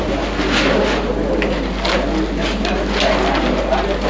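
Pigeons cooing, with several sharp clicks scattered through and a steady low hum underneath.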